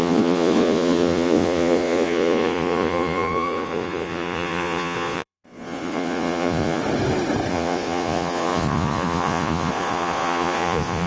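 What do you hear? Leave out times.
Gauge 1 live-steam model locomotive running: a steady hiss of steam with wheel and running noise.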